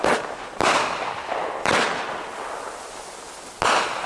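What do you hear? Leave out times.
Schuurmans Power Block fireworks cake firing.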